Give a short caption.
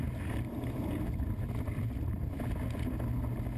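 Water rushing and spraying past a GoPro mounted on a wakeboard as the rider is pulled up and rides behind the boat, over a steady low hum from the tow boat's engine.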